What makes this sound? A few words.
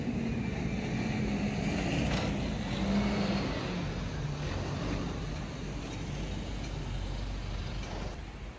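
street traffic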